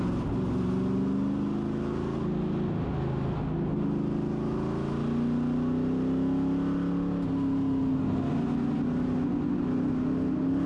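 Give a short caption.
Race truck's engine heard from inside the cockpit at racing speed.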